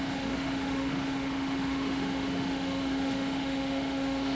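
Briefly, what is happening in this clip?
Multirotor camera drone's propellers whining steadily.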